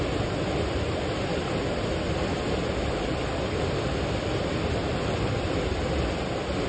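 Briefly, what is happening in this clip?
Yuhi Falls, a narrow waterfall about 20 m high, pouring into its plunge pool, together with water spilling over the rocks below it: a steady, even rushing of falling water.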